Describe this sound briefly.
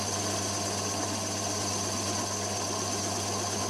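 Myford ML7 lathe spindle running at 500 rpm, turning a 50mm boring head whose carbide-insert boring bar takes a 40-thou cut in a mild steel bore: a steady machine hum with cutting noise and a high whine that comes and goes.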